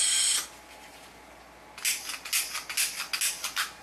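Kitchen torch that won't stay lit: a hiss of gas stops about half a second in, then from about halfway a quick run of igniter clicks, about five a second, that fail to light it.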